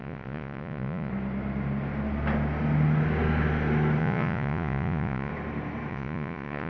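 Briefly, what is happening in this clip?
A motor vehicle's engine drones as it approaches and passes close by.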